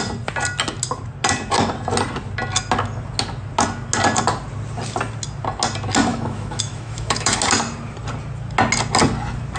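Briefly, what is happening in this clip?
Sharp metal clinks and ticks of an adjustable wrench being set on and turned against the nuts and bolts of an old hand-operated metal shear as it is bolted back together.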